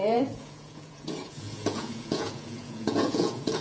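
Wooden spatula scraping a green masala paste out of a steel bowl into an aluminium pressure cooker, with a series of irregular scrapes and knocks against the metal, and the food sizzling in the hot pot.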